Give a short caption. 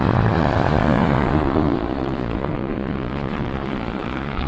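Street traffic: a vehicle passes close by.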